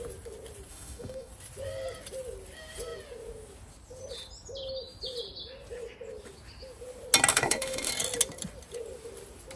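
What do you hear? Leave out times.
Rustling and scraping of compost being dug out of a plastic compost bin's bottom hatch by gloved hands.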